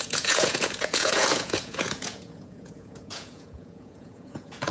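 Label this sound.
card pack wrapper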